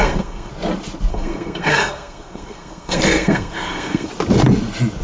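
Rustling and soft bumps of bedding being pushed through a pickup's rear sliding window into the cab, with a man's breathing. The sounds come in irregular handling noises, the loudest a little past halfway and again near the end.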